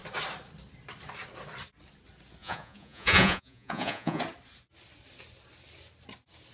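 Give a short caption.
Cardboard box scraping and bumping on a wooden floor as a dog noses and pushes at it, in several short bouts.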